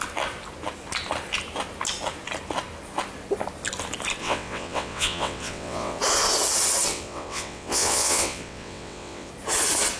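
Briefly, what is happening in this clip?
Close-miked eating of Chapagetti black bean instant noodles: wet, clicking chewing and mouth sounds run on steadily.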